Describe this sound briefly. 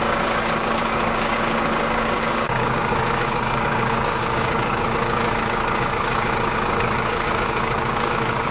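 Zetor tractor's diesel engine idling steadily, heard from the cab, its note shifting a few times.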